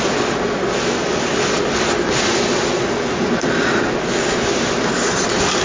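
Soft rustling handling noise as a cast-aluminium lightsaber hilt is turned in the hand over a fabric blanket, with a light click a little past the middle.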